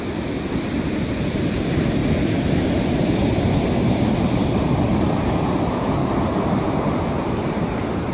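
Black Sea storm surf breaking and washing up a sandy beach in a steady rush. It swells about one and a half seconds in as a wave runs up the sand, then eases off near the end.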